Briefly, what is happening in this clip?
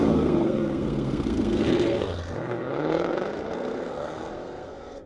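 2015–2017 Ford Mustang GT's 5.0-litre V8 exhaust.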